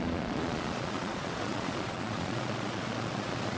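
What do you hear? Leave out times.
Swollen Mohawk River floodwater rushing, a steady loud rush of water.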